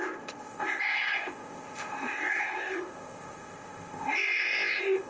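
A black cat meows repeatedly while carrying a toy in its mouth. There are four long meows, each rising and then falling in pitch, a second or two apart.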